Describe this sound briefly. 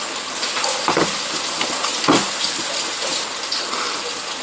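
Scattered small clicks and clatters of screwdrivers and phone parts being handled and set down on a wooden table, over a steady faint hiss.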